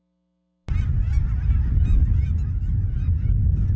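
A large flock of geese honking and calling over one another, with a steady low rumble underneath. The calling starts suddenly about a second in, after near silence.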